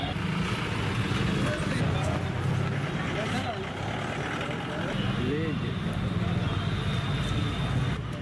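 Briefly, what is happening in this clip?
A motor vehicle's engine running close by, a steady low rumble with road noise, under faint indistinct voices.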